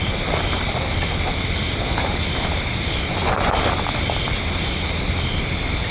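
Steady night-time outdoor background of insects chirring over a low rumble, with two sharp clicks close together about three and a half seconds in.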